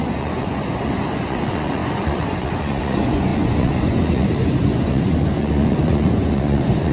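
Steady rumbling wind noise on the microphone mixed with surf breaking on the shore, growing a little louder about two and a half seconds in.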